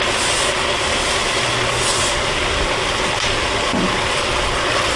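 Ground beef and peppers sizzling steadily in an enamel Dutch oven as a wooden spoon stirs through them, with two short knocks about three and a half and four seconds in.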